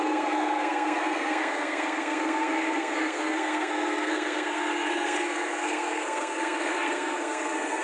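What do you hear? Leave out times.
New Holland 8060 combine harvester's diesel engine running with a steady mechanical hum.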